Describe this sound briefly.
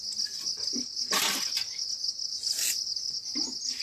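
A steady high-pitched chorus of insects, cricket-like, with scattered light clicks and knocks over it.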